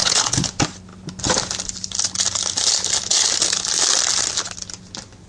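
Plastic wrapper on a trading-card box being torn open and crumpled by hand: a dense crinkling and crackling, loudest about three to four seconds in, dying away near the end.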